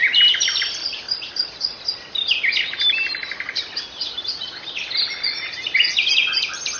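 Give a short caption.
Several birds chirping and calling, with rapid trills and short high notes coming in clusters.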